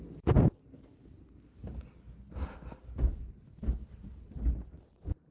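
A sharp thump about half a second in, then a series of footsteps on a hard floor, roughly one every 0.7 seconds.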